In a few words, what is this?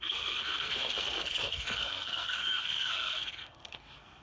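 RC car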